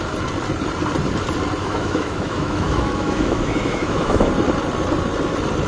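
A vehicle's engine running and road noise as it drives slowly along a street, with a couple of brief knocks partway through.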